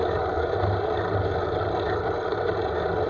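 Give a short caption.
Steady wind rush and tyre noise from a road bike rolling along a paved street, picked up by a handlebar-mounted camera's microphone.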